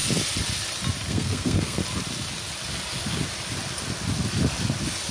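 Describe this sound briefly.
Potatoes, aubergine and spice paste sizzling in hot oil in a wok.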